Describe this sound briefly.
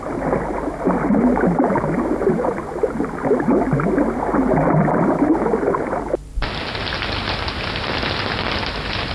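Water sounds from a salmon river.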